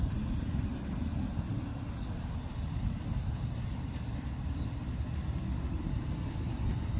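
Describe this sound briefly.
Wind buffeting the phone's microphone: a steady, low, rumbling noise.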